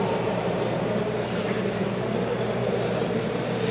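Steady low hum and background noise, even throughout with no distinct events.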